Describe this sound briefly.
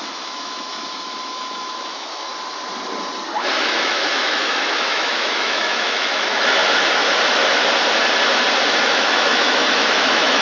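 Gantry car wash dryer blowers running.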